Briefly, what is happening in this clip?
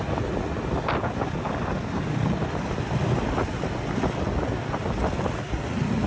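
Snowmobile engine running steadily while under way, heard from the rider's seat, with wind buffeting the microphone.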